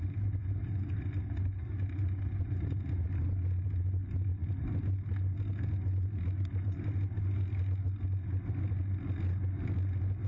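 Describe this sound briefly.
Steady loud low rumble of a bicycle riding on a wet paved path, with wind and road vibration picked up by the seat-mounted GoPro Hero 2.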